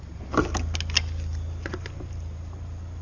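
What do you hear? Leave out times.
Scattered clicks, knocks and plastic rattles of hands working on a Ford Fiesta's door mirror wiring and mounting inside the bare door frame.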